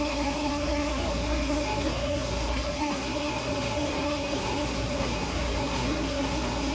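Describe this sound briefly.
Trane RTAA air-cooled chiller's screw compressor running with a steady hum and a constant tone. It is running at full load, with its unloader slide valve stuck so that it does not unload at set point.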